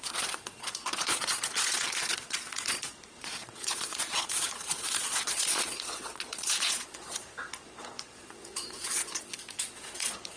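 A small thin foil piece from a candy kit's packaging being cut out and handled: irregular crinkling and snipping, loudest about two seconds in and again near seven seconds.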